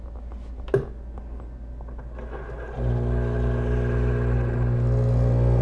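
Breville Barista Pro's vibratory pump starts about two and a half seconds in with a steady buzzing hum that slowly grows louder, pushing water through the coffee puck at the start of a shot, before any espresso drips from the bottomless portafilter. A single sharp click comes about half a second in.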